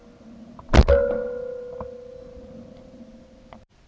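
A shotgun shot about a second in, the second shot of a double-trap pair, heard from a camera mounted on the gun's barrel. It is followed by a ringing tone that fades over about three seconds, and two faint clicks near the end.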